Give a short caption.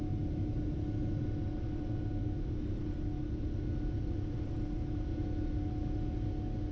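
Boeing 777-300ER's GE90-115B turbofan engines at high thrust as the jet lifts off and climbs, heard inside the cabin beside the wing: a steady deep rumble with a hum of several held tones.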